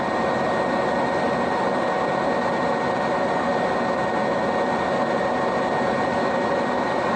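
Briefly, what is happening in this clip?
Eureka ESP self-propelled upright vacuum cleaner running steadily while standing still: an even, unbroken noise of motor and airflow with a faint steady high whine through it.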